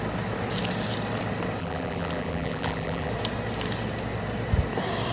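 A person blowing breath out through pursed lips, a soft hiss about half a second in and again near the end, over a steady low hum, with a low thump just before the second breath.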